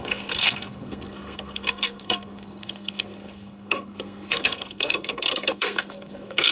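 Hand tools clicking and clinking on metal as the small T25 Torx screws holding the heat shield on a BMW motorcycle exhaust are undone. The sounds come as irregular sharp clicks with a few short rattling bursts, the longest near the end.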